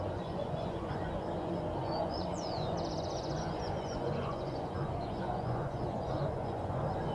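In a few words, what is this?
bird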